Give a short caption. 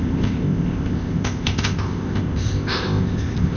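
Cutlery clinking several times against plates and bowls over a steady low rumble.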